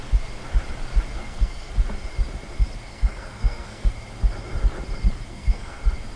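Heartbeat thumping: a quick, uneven run of low beats, two to three a second, with faint steady high tones behind it.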